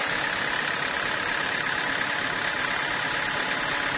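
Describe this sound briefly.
Band sawmill running steadily, its blade cutting lengthwise through a thick timber of Javanese red wood.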